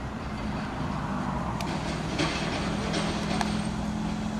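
A steady low hum with a few sharp knocks of baseballs hitting leather gloves during infield fielding practice.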